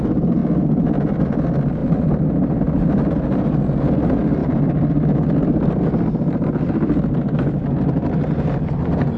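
Luge cart rolling down a concrete track, a steady rumble. A short wavering voice-like cry comes just before the end.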